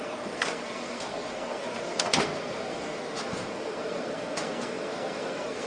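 A stainless-steel steam cabinet drawer is pulled open and a metal rice cup is lifted out, giving several sharp metal clicks and clanks, the loudest about two seconds in, over a steady kitchen hum.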